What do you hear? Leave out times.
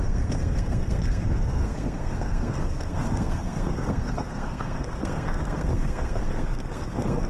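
Enduro motorcycle being ridden along a dirt trail: the engine running under heavy wind buffeting on the microphone, with scattered knocks and rattles from the rough ground.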